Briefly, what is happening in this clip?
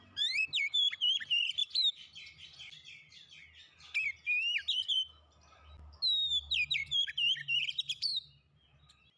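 Oriental magpie-robin (kacer) singing.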